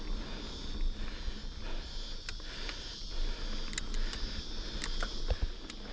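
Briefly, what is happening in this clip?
Mountain bike climbing a dirt trail: the rider breathing hard as he pedals uphill, over a steady low rumble of wind and riding noise on the camera microphone, with scattered sharp clicks and rattles from the bike.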